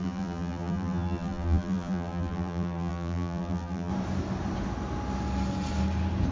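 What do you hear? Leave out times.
Comeng electric suburban train standing at a platform.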